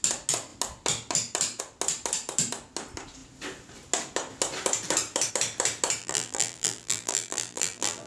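Round wooden mallet striking a chisel to cut limestone by hand: quick, even blows about three to four a second, with a brief pause just past the middle.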